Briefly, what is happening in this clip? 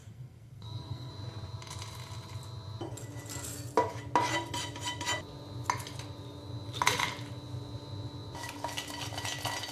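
A frying pan and dried insect larvae clattering on a glass-ceramic induction hob: the pan knocked, moved and set down, and larvae tipped from it into small glasses and bowls.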